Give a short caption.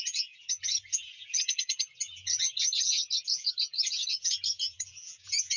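A flock of lovebirds chattering in an aviary.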